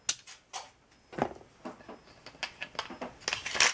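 Metallic clicks and clacks of a Lone Wolf Glock-pattern pistol being reassembled and function-checked by hand, with the parts and slide going together. The clicks are scattered, with a quick run of them near the end.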